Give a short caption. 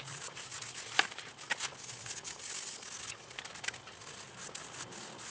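Small foam paint roller rolling glue onto plywood: a quiet, sticky rubbing hiss that comes and goes with the strokes, with a few sharp clicks scattered through.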